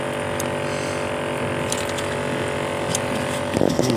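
A steady mechanical hum made of many even tones, with a few faint clicks and a brief louder sound near the end.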